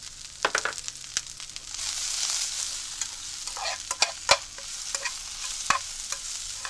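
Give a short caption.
Napa cabbage, green onion and spinach sizzling in a frying pan while a spatula stirs them, with many sharp scrapes and knocks of the spatula against the pan.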